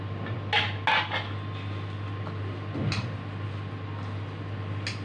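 Steel spoon knocking against plastic bowls: two sharp clinks about a second in as squeezed bottle-gourd water is spooned into the kofta mixture, then softer sounds of the dough being mixed by hand and one more light tap near the end.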